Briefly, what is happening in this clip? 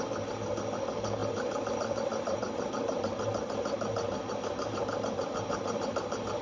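Holbrook C8 metal lathe running steadily under power feed, boring out the drawbar, with a regular low throb.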